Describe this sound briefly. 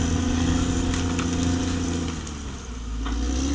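Caterpillar D6R XL bulldozer's diesel engine working under load.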